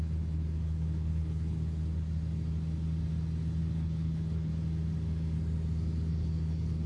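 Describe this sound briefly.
Light aircraft's engine droning steadily in level flight, heard inside the cabin as a deep, even hum.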